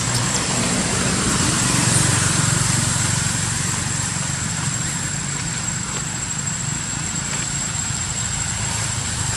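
Low engine rumble of a passing vehicle, swelling about one and a half to two and a half seconds in and then slowly fading, over a steady high-pitched whine.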